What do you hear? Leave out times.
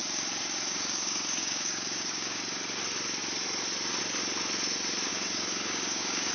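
Small petrol engine of a modified wheeled lawn mower running steadily at speed while mowing tall grass and weeds.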